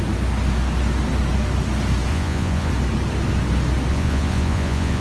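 A boat's engine running under way with a steady low drone, mixed with a constant rush of wind and water.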